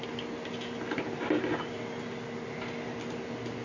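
A few faint clicks of a small porcelain tile piece and metal tile nippers being handled as the piece is set in the jaws, with one sharper click about one and a half seconds in, over a steady low hum.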